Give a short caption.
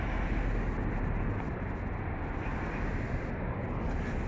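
Steady city street ambience: an even, low rumble of traffic with no single vehicle standing out.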